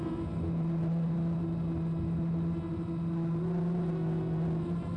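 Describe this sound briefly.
FPV250 racing quadcopter's brushless CF2812 motors and 6045 plastic propellers whining steadily in flight, heard loud and close through the onboard camera, with small shifts in pitch as it turns.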